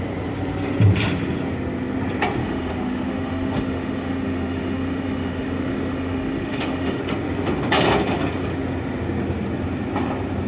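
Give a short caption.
Excavator unloading coal from a dump truck: heavy diesel machinery runs steadily, with four knocks from the bucket and coal.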